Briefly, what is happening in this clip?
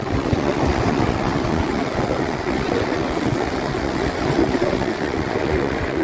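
Heavy storm surf breaking and washing over rocks, a continuous rush of churning whitewater, with wind gusting on the microphone.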